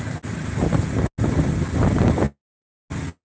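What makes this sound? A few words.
auto-rickshaw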